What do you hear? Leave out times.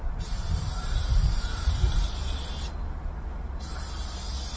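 Aerosol spray paint can hissing as paint is sprayed onto a railway wagon.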